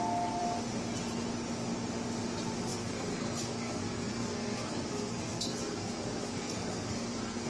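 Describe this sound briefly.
MTR Tsuen Wan line M-Train running steadily, heard from on board.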